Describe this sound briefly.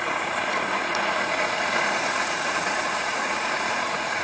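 Homemade lure course machine running steadily, its battery-powered drive motor pulling the lure line around the course.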